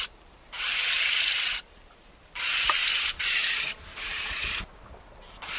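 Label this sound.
oxpecker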